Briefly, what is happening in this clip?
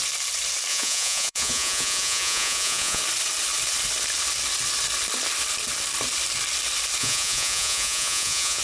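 Sliced onions sizzling in hot oil with whole spices in an aluminium pot, stirred with a wooden spatula.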